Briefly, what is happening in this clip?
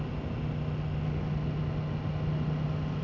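Yamaha MT-10's crossplane inline-four engine with Akrapovic exhaust, running steadily while the bike cruises, under a haze of wind and road noise.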